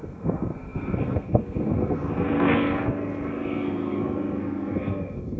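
Sukhoi Su-26's nine-cylinder radial engine and propeller in aerobatic flight. The note is uneven for the first couple of seconds, then holds a steady pitch from about two seconds in.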